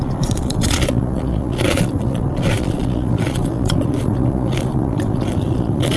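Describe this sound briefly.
Close-up crunching and chewing of a dried tarantula.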